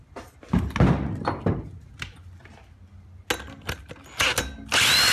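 A series of sharp metal knocks and clanks from tools being worked on an outboard's flywheel, the loudest about half a second in, followed near the end by a short loud scraping rasp.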